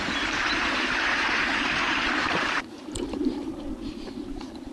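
Soft, steady wash of water, which drops away abruptly about three seconds in, leaving a fainter background with a few small ticks.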